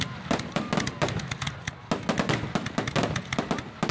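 Aerial fireworks shells bursting in a dense finale barrage: sharp, loud bangs and reports in quick, uneven succession, several a second.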